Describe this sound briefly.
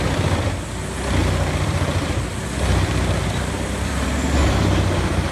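Vermeer WC2500 tracked whole-tree chipper chipping a whole conifer tree, its engine running hard under load.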